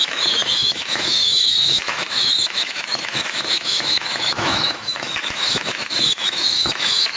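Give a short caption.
A firework cake of more than 5000 tiny whistling rockets (babypijlen) firing without a break. A continuous shrill whistle wavers around one high pitch over a dense, rapid crackle of launches and pops.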